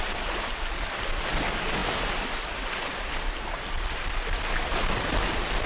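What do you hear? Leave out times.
Sea waves breaking and washing over a rocky stone shore, the surf rising and falling in surges, with a steady low rumble of wind on the microphone.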